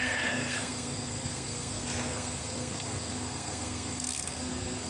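Crickets trilling steadily in the surrounding grass. Over them come short scrapes and clicks of a wrench on a gunk-covered bolt of the lathe's carriage bracket, near the start and again about four seconds in.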